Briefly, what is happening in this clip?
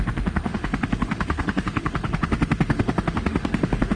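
Helicopter in flight, heard from inside the cabin: a steady, rapid rotor chop over engine noise.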